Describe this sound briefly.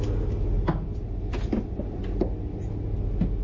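Steady low hum of a boat's machinery, with scattered sharp clicks and knocks of a fishing rod and gear being handled on the fiberglass deck.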